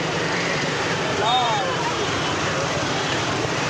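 Busy street ambience: a steady hum of motorbike and scooter traffic mixed with background crowd chatter, with a brief voice rising above it about one and a half seconds in.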